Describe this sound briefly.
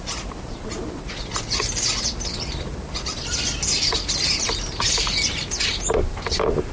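European starlings calling with a run of high chirps and whistles in several stretches, broken by short sharp knocks and taps that are the loudest sounds, some in quick pairs.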